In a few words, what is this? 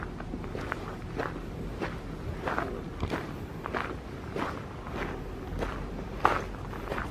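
footsteps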